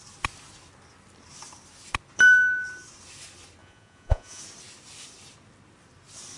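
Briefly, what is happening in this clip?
Hands rubbing flour, butter and curd together in a stainless steel bowl: a soft, repeated rustle of the flour, with several sharp knocks against the steel bowl.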